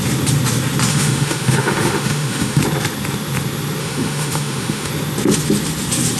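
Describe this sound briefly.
Bun dough being handled on a wooden cutting board: irregular bursts of rubbing and scraping as it is cut into pieces with a knife and rolled into balls.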